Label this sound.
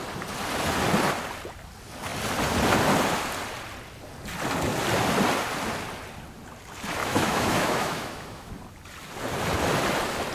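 waves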